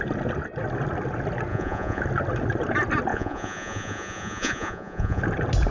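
Muffled underwater rushing and gurgling recorded by a dive camera, with bubbling from scuba divers' exhaled air. A few heavy low thumps come in near the end.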